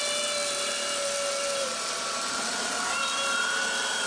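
Dyson DC44 Animal cordless vacuum running at full suction with a steady high whine. Its pitch shifts slightly about three seconds in.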